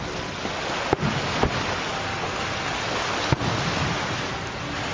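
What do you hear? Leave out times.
Aerial fireworks bursting at a distance: a dozen or so sharp bangs at irregular intervals, over a steady rushing noise.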